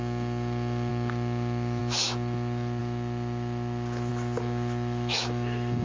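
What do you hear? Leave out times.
Steady electrical mains hum, a low buzz with many overtones, with a few short rustles and clicks.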